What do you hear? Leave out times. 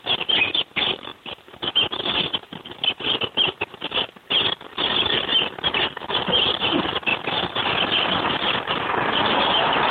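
A small bird giving rapid, high squeaky chirps over and over.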